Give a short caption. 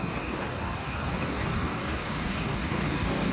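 Street traffic with a steady hum of vehicles. Horns toot several times.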